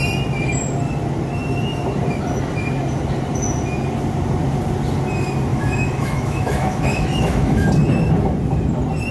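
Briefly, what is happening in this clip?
SMRT C651 metro train heard from inside the car while running at speed on an elevated line: a steady rumble of wheels and running gear with a low hum, and short high wheel squeals scattered throughout.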